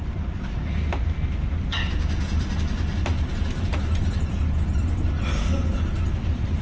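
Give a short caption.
Steady low rumble of a ship under way, with occasional short clicks and rattles.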